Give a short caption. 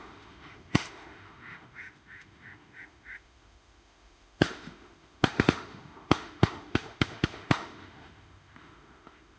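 Many shotguns firing irregularly, often several shots in quick succession, at a flock of ducks flying over a pond. Between the shots ducks are calling.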